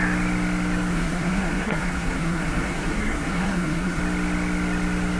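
Steady hiss and hum of an open radio communications channel, with a single faint click about two seconds in.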